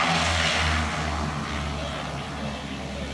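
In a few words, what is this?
airplane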